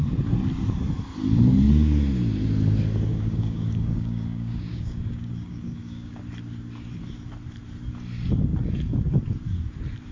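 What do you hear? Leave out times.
Road traffic: car engines running low and steady, with a low rumble of wind on the microphone.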